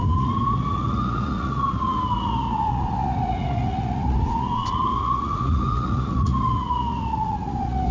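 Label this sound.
siren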